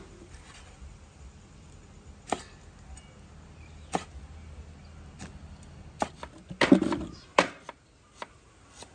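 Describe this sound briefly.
Knife chopping food on a wooden cutting board.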